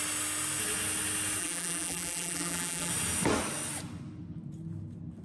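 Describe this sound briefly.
Cordless drill with a socket extension spinning out a thermostat housing bolt on a cylinder head.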